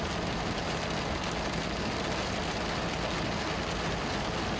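Heavy rain falling on a car's roof and windshield, heard from inside the car, over the low steady hum of its engine.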